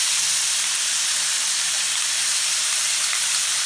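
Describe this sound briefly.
Cow tongue pieces, garlic and shallots sizzling steadily as they stir-fry in a metal wok, with a few sharp clinks of the metal spatula against the pan.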